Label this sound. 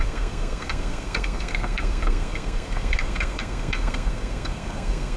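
fishing lure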